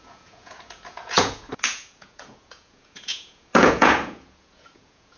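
Short clatters and knocks of tools and airless sprayer parts being handled on a concrete floor while the sprayer's filter is being opened. There is a burst about a second in and a louder double burst about three and a half seconds in.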